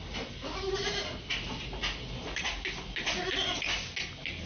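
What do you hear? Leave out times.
Goats giving a few short bleats.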